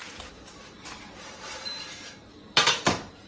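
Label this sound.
frying pan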